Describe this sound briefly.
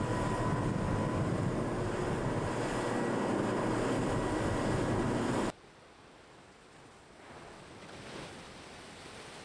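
Loud wind buffeting the microphone over rushing water and spray, with a faint steady whine.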